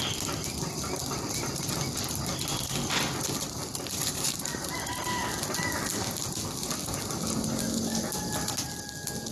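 Bonfire of sticks and dry leaves crackling and popping steadily, with one sharp loud pop about two and a half seconds in. A rooster crows faintly around the middle and again near the end.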